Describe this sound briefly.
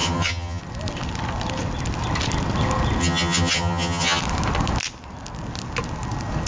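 Wood campfire crackling and popping.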